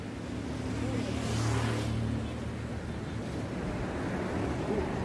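Road traffic going by over a steady low rumble, with one vehicle passing and swelling about one to one and a half seconds in. A voice is heard briefly near the end.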